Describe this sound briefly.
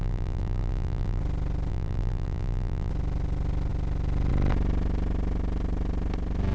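Steady engine drone with a low hum.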